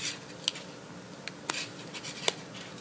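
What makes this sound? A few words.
paper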